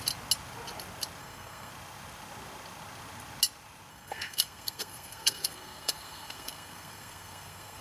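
Stick knocking and prying at the lid of a stainless steel mucket: a scattered series of sharp metallic clinks, the loudest a little under three and a half seconds in, over a faint steady low hum.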